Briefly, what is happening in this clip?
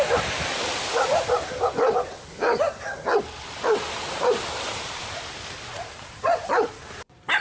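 Several dogs barking in a quick, uneven string as they play-fight.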